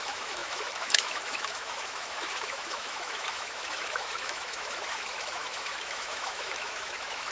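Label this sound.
stream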